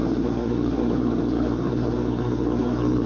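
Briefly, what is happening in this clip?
Subaru Crosstrek's FB20 2.0-litre flat-four with an AVO turbo kit, idling steadily just after a cold start, heard from behind at its exhaust tips.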